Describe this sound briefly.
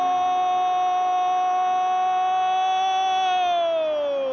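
A football commentator's long drawn-out goal shout.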